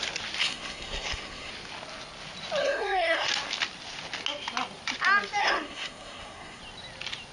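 Short, high-pitched wordless vocal calls: one long call sliding down in pitch about two and a half seconds in, then a few short rising-and-falling calls a couple of seconds later. A sharp click falls between them.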